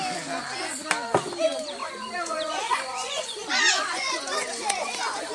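Several children's voices talking and calling over one another in lively, unintelligible chatter, with a few sharp clicks about a second in.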